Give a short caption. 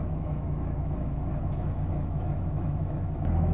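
Volvo B9TL double-decker bus under way, heard on board: its diesel engine running with the whine of its loud cooling fan on top.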